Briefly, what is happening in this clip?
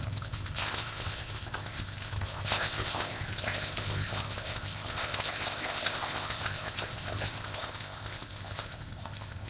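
Water splashing and churning as a dense shoal of fish thrashes at the surface.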